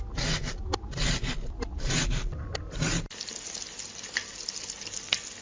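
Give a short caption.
Crunching, scraping strokes as a metal tool cuts into packed sand, one after another, over a steady low rumble.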